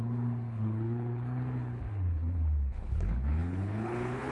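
Off-road 4x4's engine revving under load as it climbs a slope: the revs hold, fall away about two seconds in, then rise again and hold.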